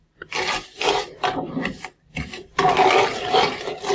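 A plastic slotted spatula stirring granulated sugar into melted butter and milk in a pan, the undissolved sugar grating against the pan's bottom. It comes as a run of short scraping strokes that merge into steadier scraping about three seconds in.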